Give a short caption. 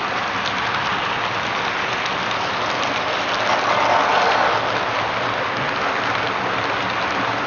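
HO scale model freight train rolling past close by, its metal wheels clattering on the track in a steady rush with many fine clicks.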